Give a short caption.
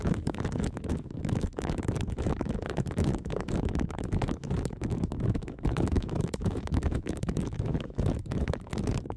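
Clear plastic bag crinkled and scrunched between two hands right up against a microphone.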